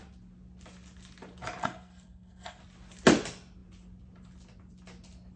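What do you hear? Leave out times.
Scattered knocks, clunks and rustles of craft supplies and containers being handled and set down during unpacking.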